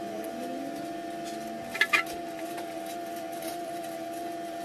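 Two sharp clicks about two seconds in as small rusty metal lamp parts knock on a stone countertop, over a steady high hum.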